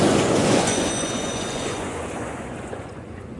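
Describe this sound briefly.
Small waves washing over shore rocks, with wind on the microphone.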